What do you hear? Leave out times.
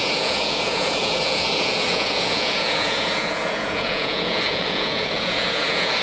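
Handheld gas-cartridge blowtorch burning with a steady, loud hiss of flame while it shrinks heat-shrink tubing onto a crimped cable lug.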